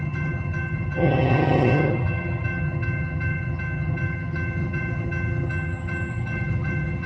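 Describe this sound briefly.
Approaching BNSF intermodal freight train: the diesel locomotives give a low rumble that grows steadily louder. The air horn sounds four blasts, alternating long and short. A grade-crossing bell rings steadily over it.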